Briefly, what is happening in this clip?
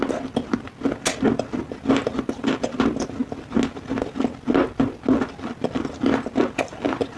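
Close-miked chewing and crunching of dry clay rolls: many short crisp crunches and clicks in quick irregular succession, with wet mouth sounds between bites.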